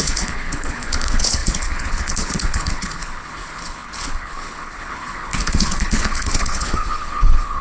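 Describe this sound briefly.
Typing on a computer keyboard: quick runs of key clicks.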